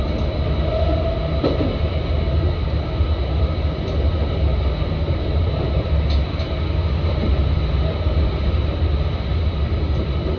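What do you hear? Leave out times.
Electric passenger train running along the line, heard from inside the train: a steady rumble.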